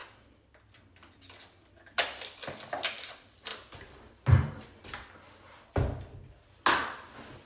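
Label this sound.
knocks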